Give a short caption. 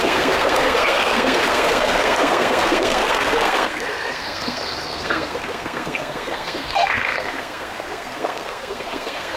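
Woodland ambience: birds chirping again and again over a soft steady hiss.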